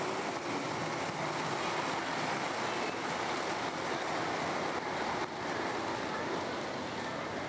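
Model train running on a layout track, over the steady background din of a busy show hall.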